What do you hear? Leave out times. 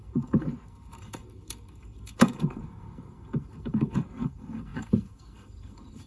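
Flat metal hive tool prying a wooden frame loose in a beehive box: scattered clicks, scrapes and short creaks of wood, with a few sharper knocks.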